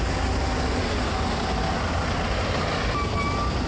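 Road traffic noise with a heavy vehicle such as a city bus running close by, a steady low rumble. A short thin high squeal comes about three seconds in.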